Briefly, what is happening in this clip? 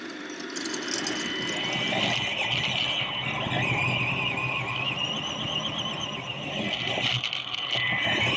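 High whine of a radio-controlled scale model's electric motor and gear drivetrain, heard through a camera inside its cab. The pitch slowly rises and falls as the model drives.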